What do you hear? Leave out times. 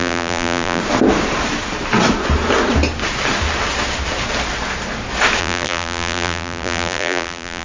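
Cardboard parcel being unpacked by hand: packing tape slit and pulled, box flaps opened, crumpled brown packing paper and bubble wrap rustling and crinkling in irregular bursts.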